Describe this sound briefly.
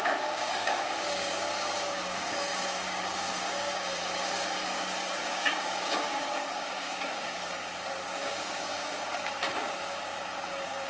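Long-reach excavator's diesel engine running steadily under hydraulic work, with several sharp metallic clanks scattered through.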